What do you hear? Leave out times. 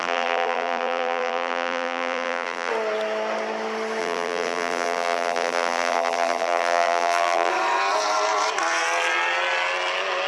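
Formula 4 single-seater race car engines running at speed on a soaked track, the pitch rising and falling with throttle and gear changes, over a steady hiss of rain and tyre spray. The sound changes abruptly several times.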